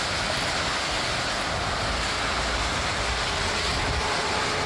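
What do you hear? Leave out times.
Street traffic on a wet road.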